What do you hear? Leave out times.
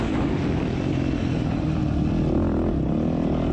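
Yamaha YFZ450R quad's single-cylinder four-stroke engine being ridden hard around a motocross track, revving up and backing off again and again.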